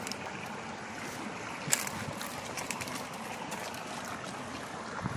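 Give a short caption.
Fish being worked onto split bamboo skewers by hand: a few scattered light clicks and knocks of the bamboo, over a steady rushing background noise.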